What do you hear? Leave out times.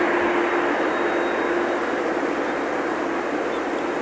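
Boeing 767-300 jet engines running at taxi idle: a steady rumble of noise with a constant hum running through it.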